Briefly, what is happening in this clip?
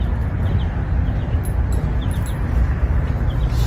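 Baby chicks peeping: short, high, quick notes repeated in runs.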